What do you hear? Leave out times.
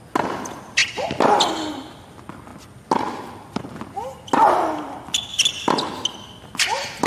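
A long tennis rally on a hard court.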